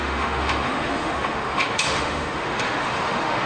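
A few scattered, sharp light clicks and taps of tools and nuts being handled, over a steady low hum and hiss of background noise.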